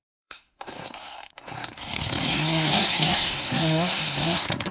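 Chainsaw revving: after a moment of silence the engine comes in, its note climbs and then wavers up and down while running loud, and dies down near the end.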